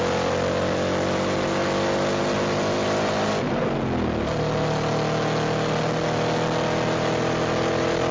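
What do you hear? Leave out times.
Twin-turbo LS1 V8 of a Pontiac Trans Am at full throttle, heard from inside the cabin.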